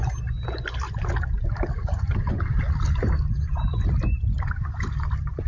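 Kayak paddle strokes splashing and dripping in the water, over a steady low rumble.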